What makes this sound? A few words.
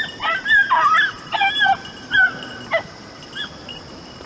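dog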